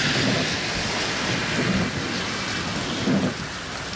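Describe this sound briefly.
Heavy rain falling steadily in a hailstorm, with several low thumps and rumbles.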